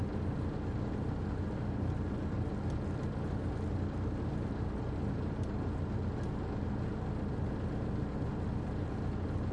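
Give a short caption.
Detroit Diesel Series 60 inline-six diesel of an MCI D4000 coach running at a steady speed, heard from the rear seats inside the bus, with no revving or shifting.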